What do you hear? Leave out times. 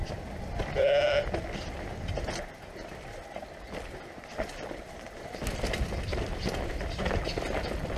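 Mountain bike riding down a rocky singletrack: tyre rumble and rattling over stones.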